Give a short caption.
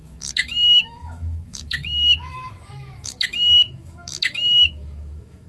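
A caged prinia (prenjak) calling over and over. Each note is short, sharp and high, falls in pitch and ends in a brief steady tone.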